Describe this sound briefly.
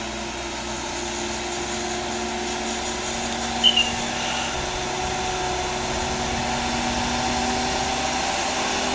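An Isuzu dump truck's diesel engine labouring up a steep incline in a low gear, growing steadily louder as it approaches, its pitch drifting slowly.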